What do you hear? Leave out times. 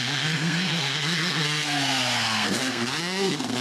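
Honda CRF450 motocross bike's single-cylinder four-stroke engine being ridden hard, its note rising and falling over and over as the throttle opens and closes and the rider shifts gears.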